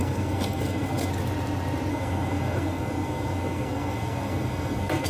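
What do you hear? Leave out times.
A spatula stirring chicken curry with coconut milk in a pan, giving a few sharp knocks and scrapes against the pan.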